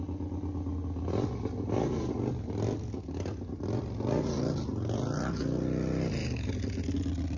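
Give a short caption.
Custom bagger motorcycle's engine revving again and again, its pitch rising and falling as the bike pulls out at low speed.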